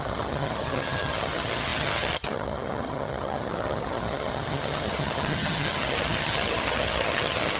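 Small waterfall splashing steadily down rock into a pool, an even rushing hiss. Low wind rumbles on the microphone come in twice, briefly, and the sound cuts out for a split second about two and a half seconds in.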